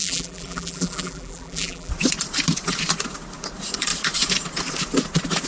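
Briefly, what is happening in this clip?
Hands routing cables along a laser engraver's metal frame: irregular clicks, taps and rustles of wires and small plastic parts being handled.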